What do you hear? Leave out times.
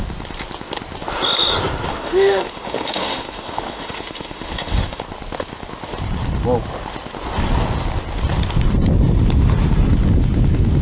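Footsteps swishing and crunching through tall, dry, matted grass and weeds as a hunter walks the field, heard up close on the camera.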